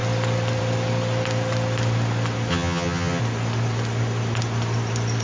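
Steady low hum in the background, with a few faint light ticks and clicks scattered through as a lifter and a lube tube are handled; a fainter steady tone above the hum fades out about one and a half seconds in.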